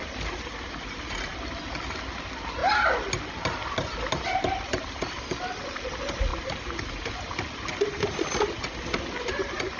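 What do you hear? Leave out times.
Tomato stew simmering in a frying pan over a gas flame, popping and spattering in irregular small clicks over a faint hiss.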